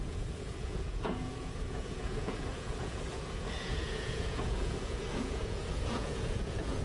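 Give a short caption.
Peppercorn A1 Pacific steam locomotive 60163 Tornado rolling slowly past: a steady hiss of steam over a low rumble, with a few sharp clicks from the wheels on the rails.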